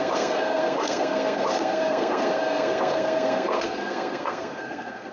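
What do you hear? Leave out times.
Power hacksaw with a worn blade cutting through steel bar under coolant: a steady motor hum with a regular click on every stroke.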